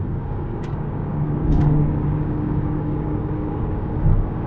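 Cabin sound of a Volkswagen Golf GTI TCR at about 160 km/h: its turbocharged 2.0-litre four-cylinder engine running at a steady pitch under road and wind noise. Two sharp clicks come about a second apart in the first two seconds, and a brief low thump just after four seconds.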